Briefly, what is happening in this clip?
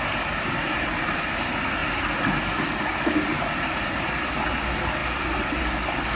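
Small woodland stream splashing and tumbling over mossy rocks in a steady rush.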